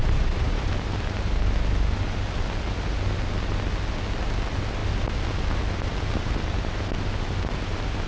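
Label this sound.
film noise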